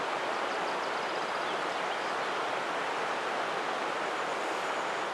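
Steady outdoor background hiss among conifers, with a few faint, thin, high bird notes. The level dips briefly near the end.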